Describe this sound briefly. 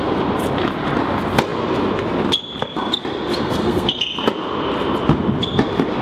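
Indoor tennis rally: tennis balls being struck by racquets and bouncing on the hard court as sharp irregular knocks.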